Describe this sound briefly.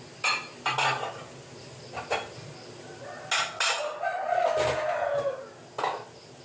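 Pots, bowls and utensils clinking and knocking at a kitchen counter, about ten irregular knocks.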